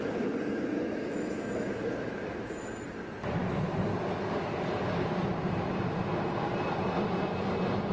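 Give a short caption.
Vintage electric streetcars running along street track: the rumble of steel wheels on the rails, mixed with street traffic.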